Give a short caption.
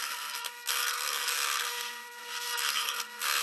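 Small metal clicks and taps as lathe parts are handled and tightened.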